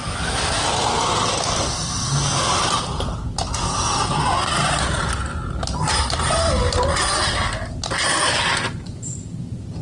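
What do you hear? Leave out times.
Toy remote-control car driving across the floor: its small electric motor and gears whirring, rising and falling as it moves, with a few sharp clicks and knocks.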